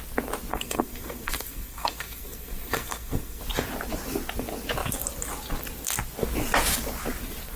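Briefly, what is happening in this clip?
Close-miked biting and chewing of a flaky chocolate pastry: irregular crisp crunches and crackles with wet chewing between them.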